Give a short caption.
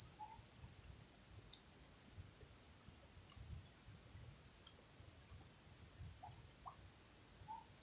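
Insects trilling in one steady, high-pitched drone.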